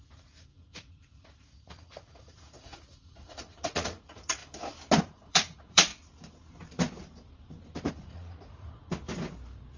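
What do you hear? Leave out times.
Matrix Pro rigid feeder tray being handled: its hard case lid shut and the case and its folding arm moved about, giving scattered clicks and knocks.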